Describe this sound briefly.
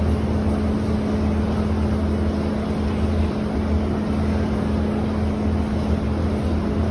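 Steady ambient hum of a Taiwanese apartment alley: a constant low machine drone with a steady mid-low tone over an even hiss, unchanging throughout.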